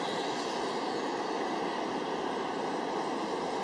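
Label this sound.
zip line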